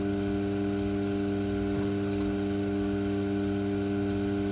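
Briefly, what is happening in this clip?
Electric potter's wheel running.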